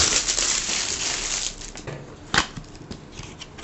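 Clear plastic shrink-wrap crinkling as it is peeled off a cardboard box, loudest in the first second and a half. Then softer rustling and handling of the cardboard box, with a sharp tap about two and a half seconds in.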